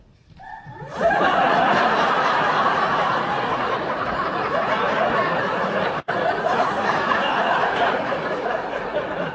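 Sitcom studio audience laughing, a sustained wave of laughter that swells in about half a second in, with a split-second dropout a little past halfway.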